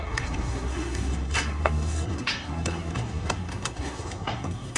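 Stainless-steel utensils clinking and ringing: a ladle striking the rim of a large steel pot, then steel plates knocking together, about eight sharp clinks in all. Under them runs a steady low hum of road traffic.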